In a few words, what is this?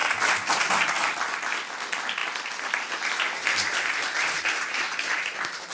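applause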